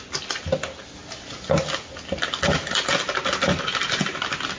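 Irregular light clicks and knocks from handling a plastic shaker cup and an MRE drink-powder pouch on a counter as the powder goes into the water. The sharpest knock comes about one and a half seconds in, with a few smaller taps after it.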